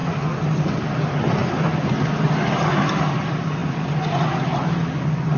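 Car interior noise while driving: a steady low engine hum with road and tyre noise.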